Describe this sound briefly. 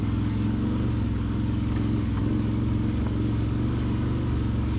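Can-Am Outlander 850 XT ATV's Rotax V-twin engine running steadily while riding a trail, with occasional knocks.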